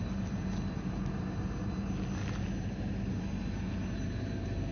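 Steady mechanical hum of an idling engine and the Power Gear hydraulic leveling pump running while the motorhome's leveling jacks extend.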